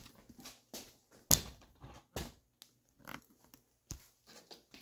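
Irregular knocks and clatter of tools and metal pieces being handled on a workbench, the loudest a sharp knock about one and a half seconds in.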